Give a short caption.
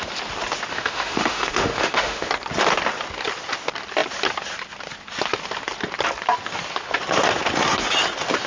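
A folding sheet-metal wood stove being unpacked from its fabric carry bag and put together, with the bag rustling and the thin metal panels clinking, knocking and scraping in irregular bursts.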